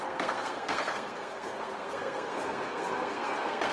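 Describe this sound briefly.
RRR regional coaches rolling past close by, the wheels clicking over rail joints.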